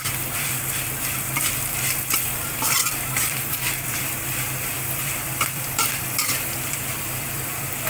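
Metal spatula stirring and scraping a tempering of dal, curry leaves and green chillies frying in oil in a metal kadhai, with a steady sizzle and a few sharp clinks of the spatula against the pan.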